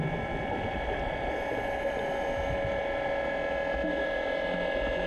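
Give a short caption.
Underwater scooter (diver propulsion vehicle) motor running with a steady whine, heard through the water.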